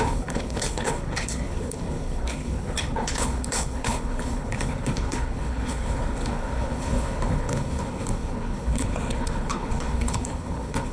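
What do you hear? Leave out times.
Irregular small clicks and taps of a screwdriver working screws out of a laptop's plastic base, metal tip on screw heads and plastic, with a few louder knocks scattered through.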